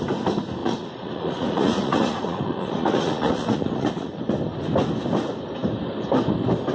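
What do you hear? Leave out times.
Passenger train wheels running over rail joints and the points of a station approach: a steady rolling rumble broken by a quick, irregular clatter of sharp clicks.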